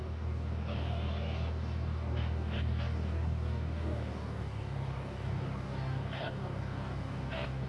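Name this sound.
boat engine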